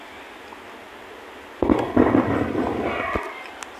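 Handling noise from fingers on a phone filming: quiet for the first two seconds, then a sudden sharp knock followed by a couple of seconds of rubbing and crackling, with a few smaller clicks near the end.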